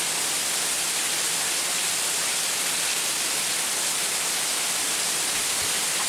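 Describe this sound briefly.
Heavy tropical-storm downpour: a steady, even hiss of rain that holds unchanged throughout.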